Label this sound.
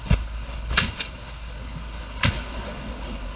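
tool strikes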